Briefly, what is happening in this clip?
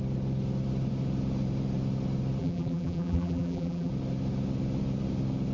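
Beechcraft Bonanza's single piston engine and propeller running at a steady cruise drone, heard from inside the cabin.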